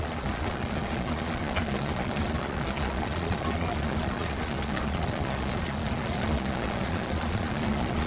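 Fishing boat's engine running with a steady hum under a constant hiss of water spray and sea, with a single knock about one and a half seconds in.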